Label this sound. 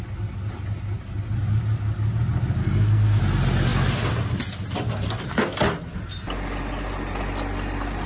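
diesel engine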